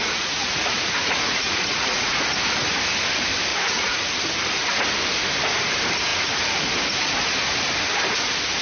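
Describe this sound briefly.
Wrap-around case packer running: a loud, steady hiss of machinery with no clear rhythm.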